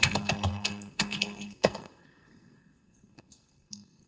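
Typing on a computer keyboard: a quick run of keystrokes for about two seconds, then a pause and one or two single clicks near the end.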